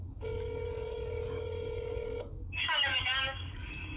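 Telephone ringback tone heard through a mobile phone's speakerphone: one steady ring of about two seconds while an outgoing call waits to be answered. A short burst of voice follows near the end.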